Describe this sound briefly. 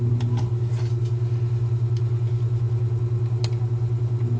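A steady low machine hum.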